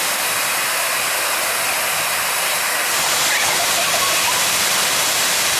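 Steady background hiss, with a few faint, goose-like honks from American flamingos a little past the middle.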